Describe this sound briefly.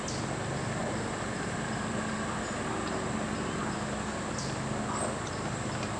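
Insects chirping in the woods.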